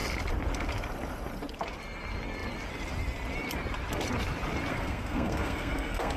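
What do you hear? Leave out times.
E-mountain bike ridden along a dirt trail: a steady low rumble from the tyres and the ride, with scattered knocks and rattles over bumps.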